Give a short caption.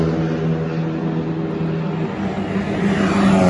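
Renault Clio Cup race cars going past at speed on the straight, one after another. Each engine note drops in pitch as the car goes by and pulls away.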